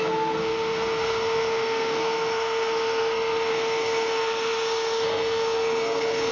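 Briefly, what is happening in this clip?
Rotary tool on a homemade CNC router running with a steady high whine while its bit engraves into a board, with the machine's stepper motors whining in shifting pitches as the axes trace curves.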